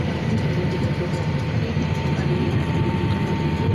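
CLAAS Arion 620 tractor's diesel engine running steadily under load, heard from inside the cab: a low drone with a thin steady whine above it.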